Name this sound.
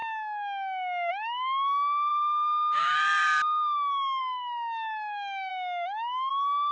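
siren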